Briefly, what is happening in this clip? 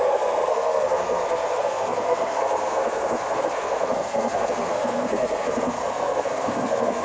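Several two-stroke motorcycles with large open, cone-shaped exhausts revving hard together at once, a loud, unbroken blare.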